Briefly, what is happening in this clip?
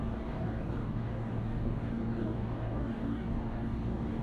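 Steady hum of a Hankyu electric train standing at the platform, its onboard equipment idling, with several faint steady tones that come and go.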